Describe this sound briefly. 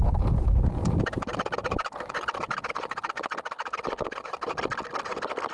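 Inline skate wheels rolling and rattling over a rough, stony road surface, with wind on the microphone.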